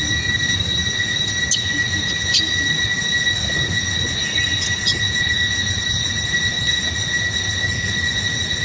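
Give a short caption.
Steady high-pitched insect drone holding one unchanging pitch, over low outdoor background rumble.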